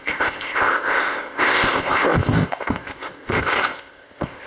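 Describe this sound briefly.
A cardboard box is handled and its taped flap worked open: scuffing and scraping of cardboard, broken by several sharp knocks and thuds.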